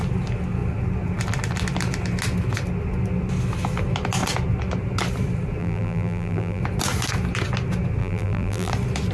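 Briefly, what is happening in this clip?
Plastic, foil and paper amenity packets crinkling and rustling as they are picked up and handled, in scattered sharp crackles, a few of them louder, over a steady low hum.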